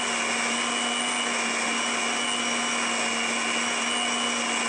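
Electric countertop blender running at a steady speed, grinding cooked lentils and tomatoes into a thin purée in its plastic jug: an even motor hum with a steady whir.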